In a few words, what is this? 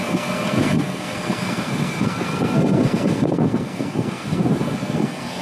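snow groomer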